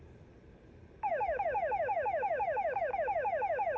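Fire dispatch alert tone coming through a handheld scanner's speaker: after about a second of quiet hiss, a rapidly repeating falling sweep, about seven a second, runs for three seconds and cuts off abruptly.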